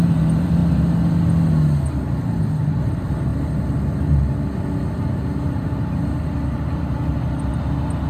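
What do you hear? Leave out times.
A moving road vehicle heard from inside its cabin: a steady engine hum over road rumble.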